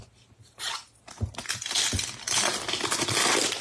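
Foil wrapper of a Topps Chrome baseball card pack crinkling and tearing as it is opened by hand, with cards handled, about one and a half seconds in and on to the end.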